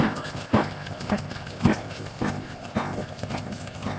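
Burrell steam traction engine driving a belt-driven jaw rock crusher, the machinery working with a steady, regular beat about twice a second.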